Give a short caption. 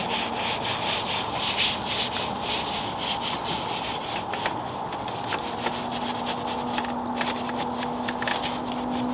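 Bristle detail brushes scrubbing soapy foam over engine-bay plastics and an intake tube.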